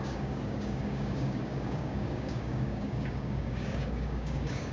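Hong Kong MTR metro train running between stations, heard inside the carriage: a steady low rumble of wheels on rail with a constant motor hum and a few faint clicks.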